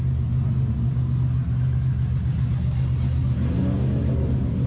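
An engine running steadily at idle, a constant low hum that does not rev up or down.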